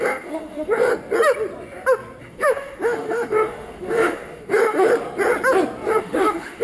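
A dog barking over and over, two or three barks a second, with a quieter stretch in the middle. These are guard-dog barks at strangers approaching during a protection test.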